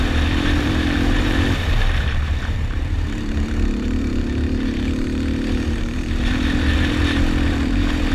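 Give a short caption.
Yamaha Raptor 250 quad's single-cylinder four-stroke engine at racing revs, its pitch dropping back in steps at each gear change.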